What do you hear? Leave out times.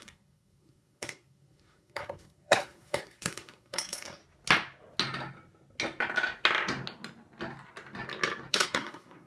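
A homemade chain-reaction machine running: plastic balls rolling along orange plastic toy track and small parts knocking into one another, giving a long irregular series of clicks and knocks.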